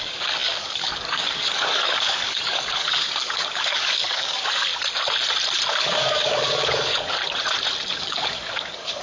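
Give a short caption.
African elephants wading through a shallow muddy waterhole, water splashing, sloshing and trickling around their legs and trunks. The sound comes in uneven surges, with several louder splashes spread through.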